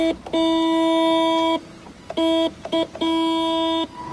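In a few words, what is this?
horn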